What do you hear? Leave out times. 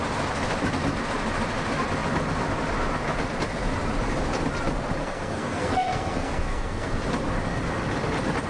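A miniature railway train running, heard from an open carriage behind its steam locomotive: a steady rumble and rattle of wheels on the track, with a few light clicks.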